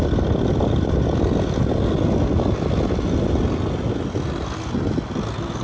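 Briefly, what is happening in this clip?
Kubota M6040 tractor's diesel engine running steadily under load while pulling a rear rotary tiller through wet paddy mud.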